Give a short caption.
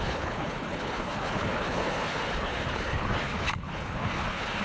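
Surf breaking and washing onto a sandy beach, with wind rumbling on the microphone.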